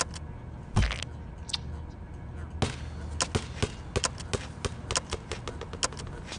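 Irregular clicks of laptop keys being typed, several a second, over a low steady hum, with one heavy thump about a second in.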